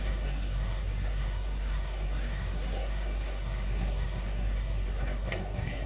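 Diesel engine of a piece of heavy compaction equipment running steadily at a constant speed, with a deep, even hum.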